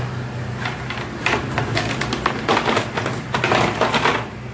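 Hard black plastic panels of a Tabitha cabinet clattering and knocking against each other as they are lifted and stacked by hand: a string of short knocks and clicks, busiest near the end, over a steady low hum.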